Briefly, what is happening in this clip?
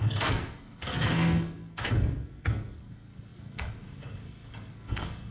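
Windy rainstorm against a shed and its leaking window: a steady hiss with a string of loud, sudden surges as gusts buffet the walls and glass.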